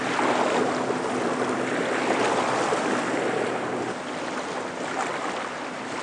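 Outboard motor of a fishing boat running at speed: a faint low steady hum under the rush of water and waves. The sound gradually fades as the boat moves away.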